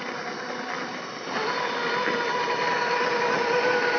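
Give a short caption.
Axial SCX6 RC crawler's stock electric motor and gear drivetrain whining as it crawls.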